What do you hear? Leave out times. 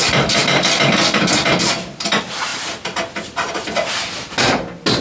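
Hand ratchet wrench clicking in quick runs as nuts or bolts are backed off on a snowmobile's drive and skid.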